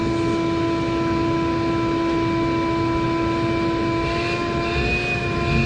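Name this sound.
vacuum cleaner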